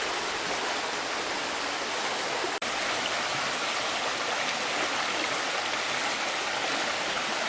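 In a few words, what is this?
flowing water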